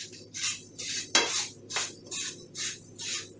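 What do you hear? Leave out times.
Copper pipe end being sanded by hand to clean it for soldering.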